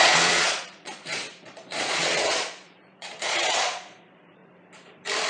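Cordless drill run in four bursts, with a few brief blips between them, driving the bolts that secure a garage door opener's powerhead to its ceiling mounting straps; the last burst starts near the end and is the longest.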